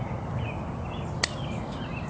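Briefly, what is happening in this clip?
Hand wire cutters snipping a galvanized wire mesh garden fence.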